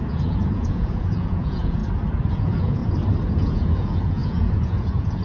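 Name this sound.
boat engine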